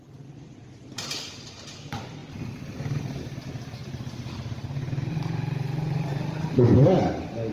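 Two sharp knocks of a basketball bouncing on the concrete court. Then a motor vehicle's engine hum passing near the court, growing steadily louder over several seconds. A voice shouts near the end.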